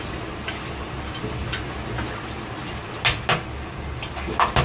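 Flat metal spatula clinking against a metal kadhai while whole spices fry in hot mustard oil: a few sharp clinks, the loudest as two quick pairs near the end, over a faint steady frying sizzle.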